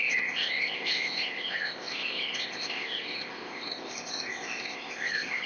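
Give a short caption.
A looped nature-ambience track: small birds chirping over a steady, pulsing insect trill.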